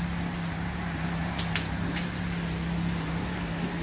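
Self-service car wash's foam-brush pump running with a steady low hum, over an even hiss of the foam brush scrubbing the soapy car body.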